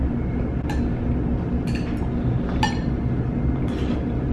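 Eating utensils clinking against plates and a serving platter: about four separate clinks roughly a second apart, the loudest near the end with a short ring, over a steady low hum.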